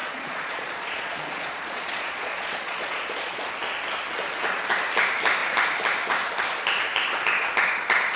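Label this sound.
audience applause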